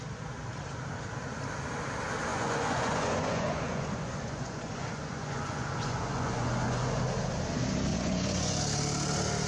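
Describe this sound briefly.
Road traffic.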